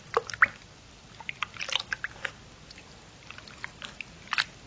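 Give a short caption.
A hand squishing and lifting stringy glue-and-borax slime in a bowl of watery liquid.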